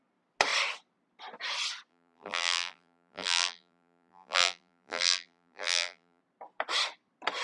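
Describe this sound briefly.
Metal bench scraper scraping across a wooden board in about a dozen short, even strokes, gathering crumbly pie dough.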